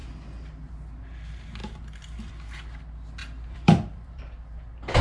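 Chef's knife cutting cooked duck breast on a plastic cutting board: faint small clicks, then a sharp knock of the blade on the board about three and a half seconds in and another near the end, over a low steady hum.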